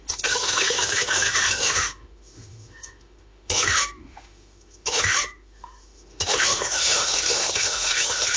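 Metal spoon stirring and scraping around a stainless steel bowl, grinding through a grainy dressing with brief metallic rings. It comes in stretches: a second and a half of stirring, two short strokes, then a longer run of stirring near the end.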